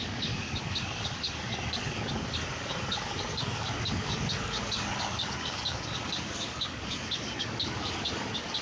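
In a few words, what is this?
birds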